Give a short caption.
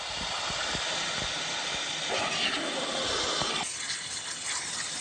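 A 60,000 psi waterjet cutter's jet hissing steadily as it pierces thick layered bulletproof glass.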